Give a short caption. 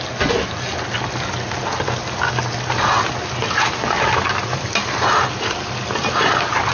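Brown crab pieces and leeks sizzling in a pot while a wooden spatula stirs and turns them.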